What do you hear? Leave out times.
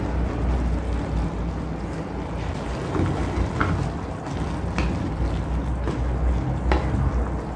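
Glass noodles (sotanghon) in simmering broth being stirred with a wooden spatula in a pot: a wet sloshing and bubbling, with a few light knocks of the spatula against the pot.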